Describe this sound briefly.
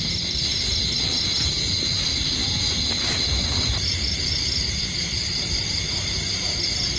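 Night insects chirping: a steady high chirring, with pulsed trills coming and going and a regular fast high ticking.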